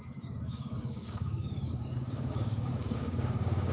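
Small RC crawler's motor and gearbox running with a low, fast-pulsing drone as it climbs over rocks, growing louder toward the end. A bird chirps a few times at the start.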